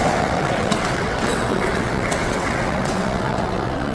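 Badminton rally: sharp clicks of rackets striking the shuttlecock, about half a dozen spread across a few seconds with the loudest near the end, over the steady background noise of a large indoor hall.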